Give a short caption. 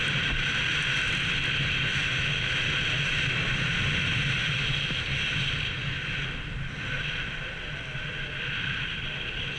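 Steady hiss of a ski bike's skis sliding over groomed snow at speed, mixed with wind rushing over the microphone.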